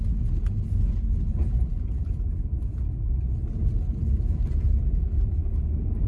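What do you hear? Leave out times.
Car driving slowly on a rough, partly snow-covered dirt road, heard from inside the cabin: a steady low rumble of engine and tyre noise.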